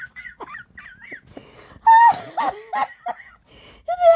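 People laughing: a high-pitched, wheezing laugh in the first second and a half, then louder laughter about two seconds in and again near the end.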